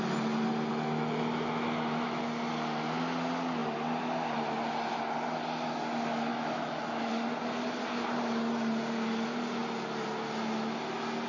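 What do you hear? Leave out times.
Turbocharged diesel engine of a John Deere pulling tractor running flat out under load as it pulls the weight sled. It is loud and steady.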